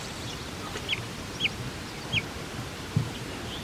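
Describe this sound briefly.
Young broiler chicks peeping faintly.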